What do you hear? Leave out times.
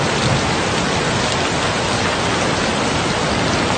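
Steady rain falling, with occasional sharp ticks of single drops.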